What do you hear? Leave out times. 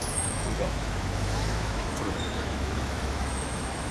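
Steady outdoor city background noise, a low rumble of distant traffic.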